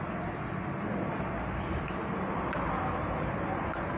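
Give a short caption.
A handful of light metallic clicks and clinks as the steel housing of a motorcycle starter motor is handled and fitted down over the armature, over a steady low hum.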